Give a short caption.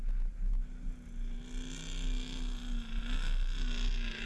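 Jeep Wrangler JK driving on loose sand with its top off: a steady low rumble of engine and wind.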